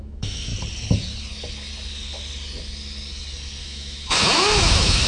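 Compressed air hissing through a METCO Type 2E metalizing gun's air-driven wire-feed motor: a steady softer hiss, then about four seconds in a loud burst of air with a whine that rises and falls as the motor turns briefly. The air supply is too weak to give it the torque to keep turning.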